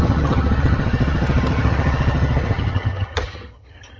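ATV engine idling with an even, rapid pulse, then shut off about three seconds in. It dies away quickly, with a click.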